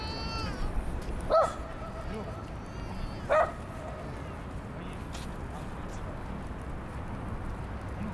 Guggenheim Museum front stairs.
people arguing, discussing dogs too ... and also people walking or running.
Recorded ZOOM H4N 25-01-2010 18:45
España, European Union, 26 January 2010, 23:48